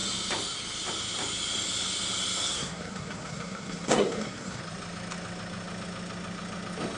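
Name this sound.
telehandler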